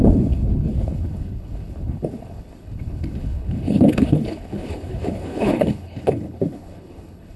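Low wind rumble on the microphone with footsteps, then a cluster of irregular knocks and rustles about three and a half to six and a half seconds in as the driver climbs into the kart seat; the kart's engine is not running.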